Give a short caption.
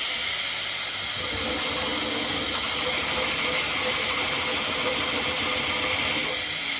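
Bambu Lab P1P 3D printer running a print at speed.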